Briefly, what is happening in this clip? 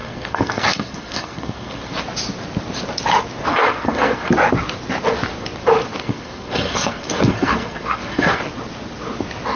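A Golden Retriever and a Rhodesian Ridgeback puppy play-fighting: scuffling and mouthing on a dog bed.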